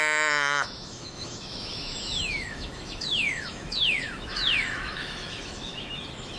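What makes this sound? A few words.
calf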